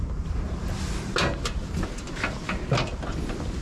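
Footsteps and a few sharp knocks as someone climbs an aluminium stepladder onto the stern of a small motor cruiser, the loudest knock about one and a half seconds in.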